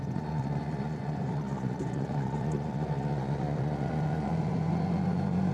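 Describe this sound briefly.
Motorcycle engine running steadily while riding, heard from the rider's own bike.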